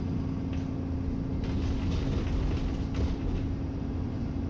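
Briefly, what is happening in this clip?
Double-decker bus on the move, heard from the upper deck: a steady engine drone and road rumble, with short clattering knocks now and then.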